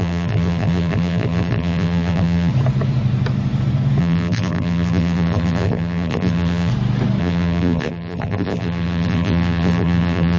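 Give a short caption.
Scattered light clicks and knocks of a screwdriver and the air cleaner cover being worked loose on a 5 HP Briggs and Stratton engine.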